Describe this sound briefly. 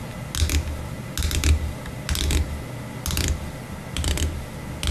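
The 120-click unidirectional rotating bezel of a Marc & Sons MSD-029 dive watch being turned by hand.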